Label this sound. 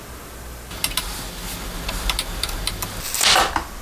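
jigsaw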